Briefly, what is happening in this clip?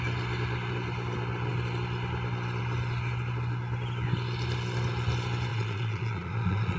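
Engine of a small rice harvester running steadily in the field, a low even drone.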